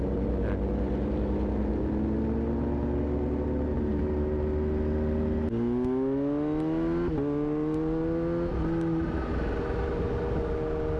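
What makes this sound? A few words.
motorcycle engine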